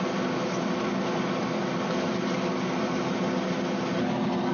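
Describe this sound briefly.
Chicken patty sizzling in oil in a frying pan over a steady electrical hum.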